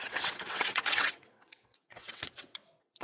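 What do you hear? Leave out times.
Foil wrapper of a 2014 Panini Crown Royale football card pack crinkling and tearing open, mixed with the rustle and clicks of a cardboard box and cards being handled. It comes in several stretches of crackling separated by short pauses.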